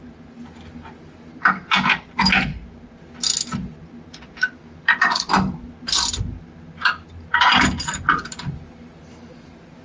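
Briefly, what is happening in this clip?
Hand ratchet and socket clicking and clinking in short irregular bursts while tightening the nuts on new leaf-spring U-bolts on a pickup's rear axle.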